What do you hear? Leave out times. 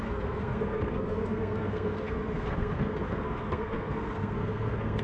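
Steady wind and water noise on a small boat, with a low constant hum and a few light clicks scattered through.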